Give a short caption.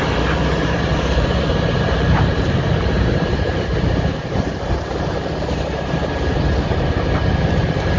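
Steady low drone of the ketch's inboard engine running at an even speed while under way on a calm sea.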